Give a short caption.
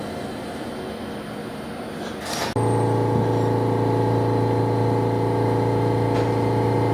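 Chikuho Electric Railway tram heard from inside the car: an even rumbling running noise.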